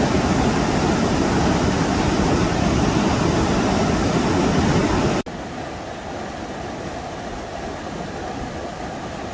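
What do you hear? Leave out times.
Creek running high and fast over rock ledges, a steady rush of white water.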